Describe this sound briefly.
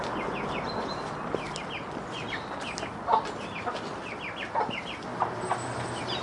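Chickens clucking softly as they peck at fresh greens on dirt, with many short scattered clicks and rustles among the calls.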